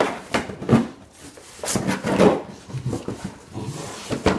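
Schnauzer nosing and pushing a cardboard box over a rug: scattered scuffs and knocks of cardboard, with a few short vocal sounds from the dog.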